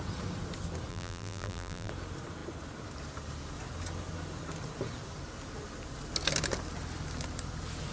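Open safari vehicle's engine running slowly as it crawls along a dirt track: a low steady hum with faint ticks, and a short louder clatter about six seconds in.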